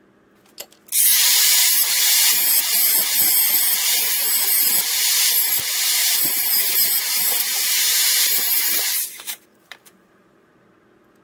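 Cordless angle grinder grinding metal held in a bench vise: a loud, gritty, high-pitched grinding noise that starts about half a second in, runs for about eight seconds and cuts off near the end.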